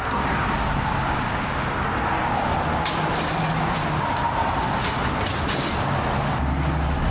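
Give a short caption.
Steady vehicle engine and busy road-traffic noise.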